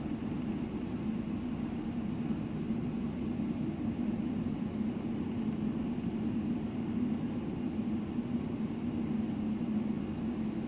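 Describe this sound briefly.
Steady cabin hum inside a Boeing 777-300ER taxiing, its GE90 engines at low taxi thrust, with a constant deep drone and no build-up to take-off power.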